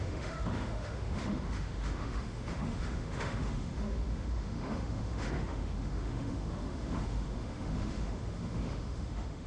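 A 2 ft gauge steam tank locomotive moving slowly along the platform, with a steady low rumble and frequent clanks and knocks. The sound cuts out for a moment near the end.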